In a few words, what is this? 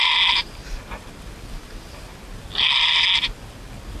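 goat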